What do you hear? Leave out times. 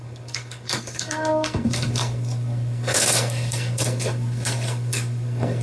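Irregular clicks and taps of small objects being handled.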